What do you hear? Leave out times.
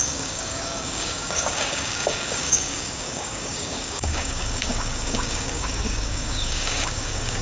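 Rural outdoor ambience.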